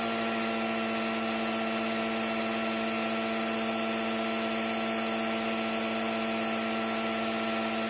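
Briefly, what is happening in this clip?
A small motor running with a steady, pitched hum.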